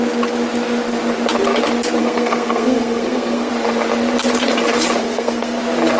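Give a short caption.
Soldering iron tip scraping and tapping on the lead came of a stained glass panel while melting out the old solder: faint scattered clicks over a steady low hum.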